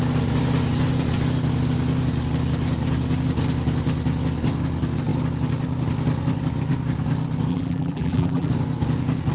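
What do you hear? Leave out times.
Supercharged 540 big-block V8 with a 14/71 blower and methanol injection, in a Holden Commodore ute, idling loudly and steadily.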